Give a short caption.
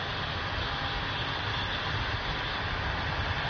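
John Deere S680 combine harvesting corn while unloading on the go, with a John Deere 8R tractor pulling a grain cart alongside: the diesel engines and threshing machinery run in a steady, continuous drone with a heavy low rumble.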